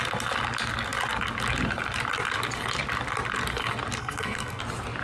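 A metal straw stirring ice in a glass mason-jar mug of lime-ade: quick, irregular clinks and rattles against the glass, dying away about four seconds in.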